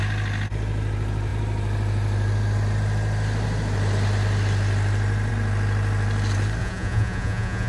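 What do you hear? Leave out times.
JCB skid steer loader's diesel engine running steadily, a loud low drone, while the machine drives and works.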